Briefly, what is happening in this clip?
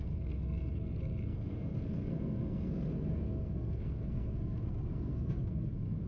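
Cabin noise of a Boeing 777-300ER on its takeoff run and climb-out, heard from a seat over the wing: its GE90 engines running at takeoff thrust as a loud, steady rumble with a thin steady whine.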